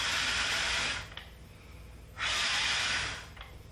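A person blowing twice through the rolled paper trunk of a paper craft elephant, party-blower style, to make the trunk unroll and rise. Each blow is a rush of breath lasting a little over a second, with about a second between them.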